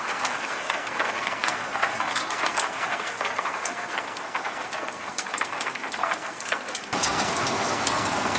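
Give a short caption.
Rain falling steadily, with many close drops ticking.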